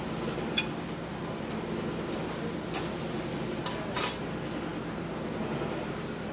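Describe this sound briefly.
Restaurant kitchen clatter: a few sharp clinks of dishes and utensils over a steady background hum.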